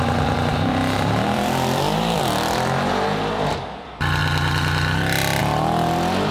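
Mercedes-AMG E63 S wagon's twin-turbo 4.0-litre V8 pulling away hard, its exhaust note climbing and dropping with the revs. It breaks off abruptly about three and a half seconds in, then comes back just as loud and climbs again.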